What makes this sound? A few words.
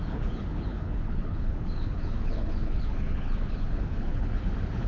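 bird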